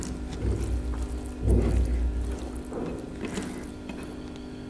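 Soft handling sounds of hands picking through and tearing fried chicken and meat on a tray, a few small clicks among them, over a steady electrical hum that the eaters take for their inverter. A low rumble stops about halfway through.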